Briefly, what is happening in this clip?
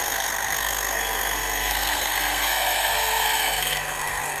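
EzyLif VBS8 350 W bench band saw running, its blade cutting through a wooden board as it is fed by hand: a steady motor and blade whine with the hiss of the cut.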